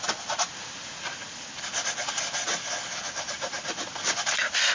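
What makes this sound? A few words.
breathing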